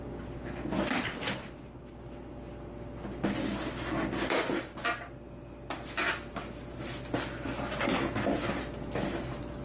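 Tibetan Terrier puppy shoving a cardboard box around a wire exercise pen on a tile floor: several bursts of knocking and clattering, loudest about a second in and again near the middle.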